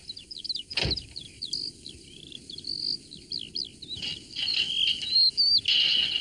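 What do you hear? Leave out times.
Small songbirds chirping and twittering in quick, high, overlapping calls, a soundtrack birdsong effect.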